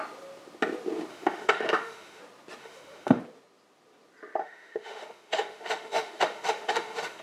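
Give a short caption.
A hand file rasping in repeated back-and-forth strokes, in runs broken by short pauses.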